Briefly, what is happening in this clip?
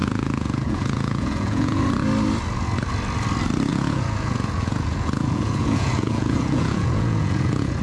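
Enduro dirt bike engine running hard and revving up and down without a break as it is ridden off-road.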